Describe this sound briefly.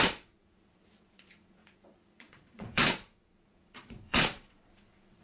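Pneumatic crown stapler driving 1/4-inch crown, 1-1/4-inch staples through a steel drywall corner bead.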